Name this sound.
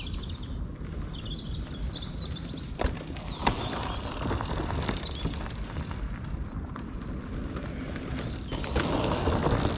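mountain bike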